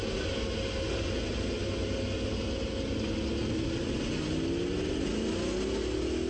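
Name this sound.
car engine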